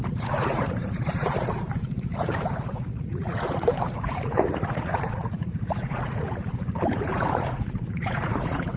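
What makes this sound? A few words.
wading footsteps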